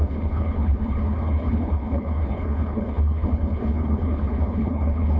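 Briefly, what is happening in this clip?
Loud, steady wind rush on a bike-mounted camera's microphone from the air flowing past a road bike descending at speed, heaviest in the low rumble.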